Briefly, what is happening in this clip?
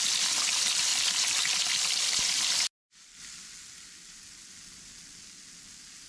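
Cleaned fish frying in hot cooking oil.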